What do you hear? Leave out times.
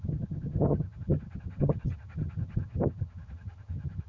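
A dog panting hard close to the microphone, in bouts of quick breaths with quieter pauses between.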